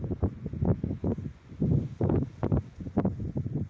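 Wind buffeting the phone's microphone in rapid, irregular gusts.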